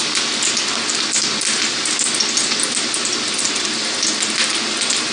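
Egg-and-milk-soaked bread slices frying in hot vegetable oil in a frying pan: a steady sizzle with frequent sharp crackling pops.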